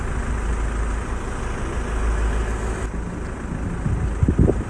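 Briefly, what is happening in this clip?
Steady low rumble of truck engines and traffic on the highway.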